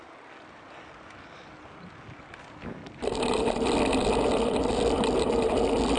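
Mountain bike rolling over a gravel forest road, picked up by a camera mounted on the bike: a loud, steady rumble with dense rattling from tyre and frame vibration. It starts abruptly about three seconds in and cuts off sharply at the end. Before it there is only faint riding and wind noise.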